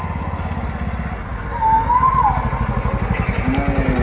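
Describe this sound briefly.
Motorcycle engine running at low speed as the bike approaches.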